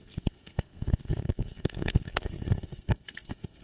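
Irregular clicks, taps and knocks of a battery chainsaw's hard plastic housing halves being handled and fitted back together.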